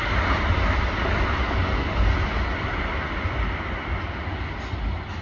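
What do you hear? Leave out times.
Wind buffeting the microphone in a steady low rumble.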